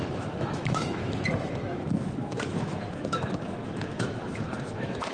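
Badminton rally: a shuttlecock struck back and forth by rackets, sharp hits every half second to a second, with short squeaks of shoes on the court between them.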